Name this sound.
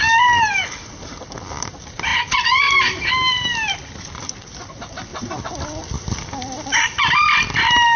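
rooster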